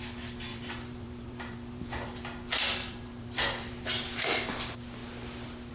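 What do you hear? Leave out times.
Rebar and a tape measure handled on a steel table: light scratching early on.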